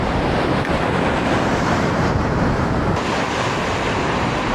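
Steady rushing noise of surf, with wind on the microphone.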